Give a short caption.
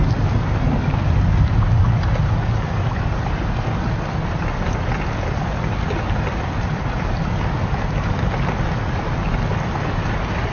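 Steady heavy rain.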